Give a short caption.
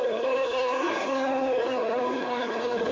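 Freight locomotive's multi-chime air horn blowing in long blasts as the train comes on.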